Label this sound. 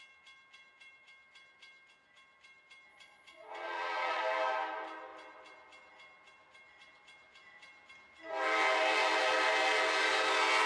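train horn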